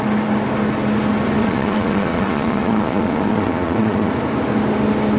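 Steady low machinery hum with a constant droning tone from the LNG-powered container ship CMA CGM Louvre passing under way.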